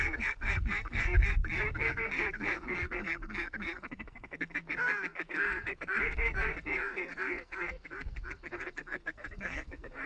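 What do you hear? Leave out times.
A huge flock of ducks calling in flight overhead: many overlapping calls at once, a continuous din that swells and eases by turns, with a low rumble underneath.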